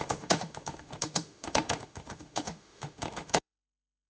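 Computer keyboard being typed on: quick, irregular key clicks that stop about three and a half seconds in, followed by one more single click at the very end.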